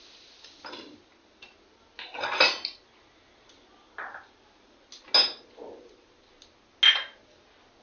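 Small metal puja vessels and bowls clinking and knocking as they are picked up and set down on a wooden shrine shelf: several separate clinks at irregular intervals, with the loudest cluster a few seconds in.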